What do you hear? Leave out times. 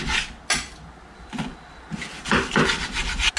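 Kitchen knife sawing back and forth through a slow-cooked black bear roast, the blade rasping through the meat and scraping on a plastic cutting board.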